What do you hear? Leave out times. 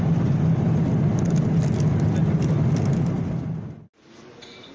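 Steady, loud cabin noise of a jet airliner in flight, an even rushing roar of engines and airflow with its weight low down.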